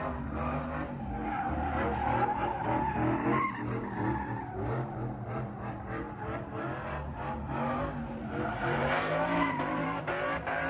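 Car engine held at high revs, its note rising and falling, while the spinning tyres squeal and skid through donuts.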